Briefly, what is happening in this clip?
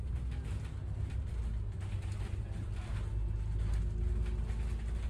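Interior of a moving double-decker bus heard from the upper deck: a steady low engine and road rumble, with faint light rattles from the bus body.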